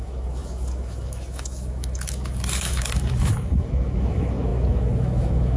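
Young onion seedlings pulled up from garden soil by gloved hands: roots tearing loose with crunching and rustling, thickest about two and a half seconds in, over a low steady rumble.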